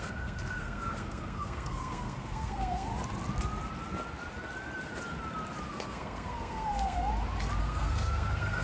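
An emergency vehicle siren sounding a slow wail: each cycle sweeps up, then glides slowly down, about every four seconds, over a low rumble of city traffic.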